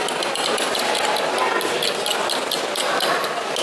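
Spoon clicking against a glass bowl while yogurt thinned with plant-based cream is stirred: a quick, irregular run of faint clicks, about five a second.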